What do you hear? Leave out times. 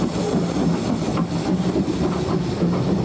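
BR Ivatt Class 2 2-6-0 steam locomotive 46521 starting away.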